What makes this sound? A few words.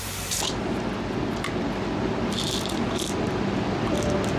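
faucet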